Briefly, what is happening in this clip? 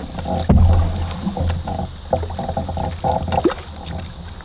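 Canoe being paddled.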